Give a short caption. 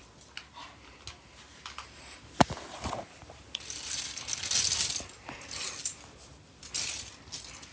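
Small plastic clicks and clatters of Lego minifigures being handled.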